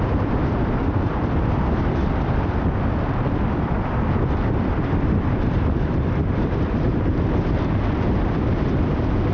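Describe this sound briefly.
Steady road noise of a car cruising on an expressway: a constant low tyre rumble with a rush of wind, unchanging throughout.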